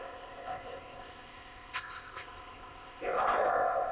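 A man preaching in Bengali into a microphone: a phrase trails off at the start, then a pause of about three seconds, and he speaks again near the end.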